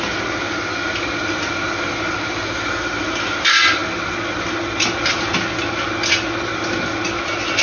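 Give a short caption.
Scattered metallic clinks, taps and knocks from tubular metal bed-frame parts being handled and fitted together, over a steady background hum.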